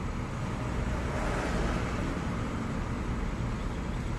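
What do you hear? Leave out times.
Kobelco SK200-8 hydraulic excavator's diesel engine running as the machine works its boom and bucket.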